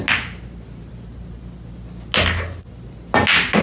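Pool shot: the cue tip strikes the cue ball with a sharp click. About two seconds later comes a single clack of balls colliding, then a quick run of clacks and knocks near the end as the balls hit each other and the cushions.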